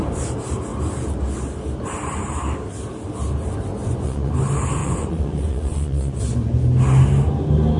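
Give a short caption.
Fine calligraphy brush sweeping short ink strokes across paper.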